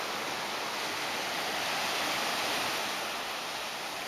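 Ocean surf breaking and washing up a sandy beach: a steady rushing noise that swells a little around the middle.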